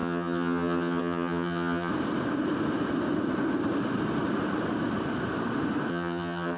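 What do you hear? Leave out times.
Daejeon Metro Line 1 subway train running through a tunnel: a steady rumble of wheels on rail.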